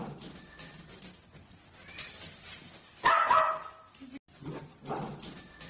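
A dog barking: a few short barks, the loudest about two and a half seconds in.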